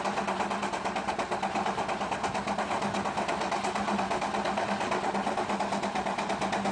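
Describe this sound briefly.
Advance steam traction engine working under load, pulling a plow, its exhaust and running gear making a rapid, even beat.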